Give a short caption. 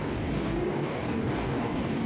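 Freight train of enclosed autorack cars rolling past close by: a steady rumble and clatter of steel wheels on the rails.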